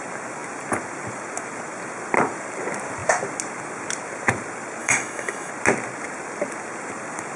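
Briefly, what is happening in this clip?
Small, sharp clicks, irregularly spaced, from a long hook pick and tension wrench working the pins of a split-core 7-pin pin-tumbler lock.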